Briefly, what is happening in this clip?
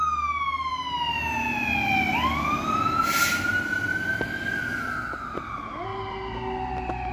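Fire engine siren wailing, each cycle rising quickly and falling slowly, several times over.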